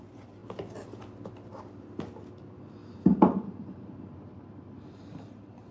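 Light handling noises of small objects and a small cardboard box on a wooden surface: scattered taps and clicks, one louder knock about three seconds in, and a brief rustle, over a faint steady hum.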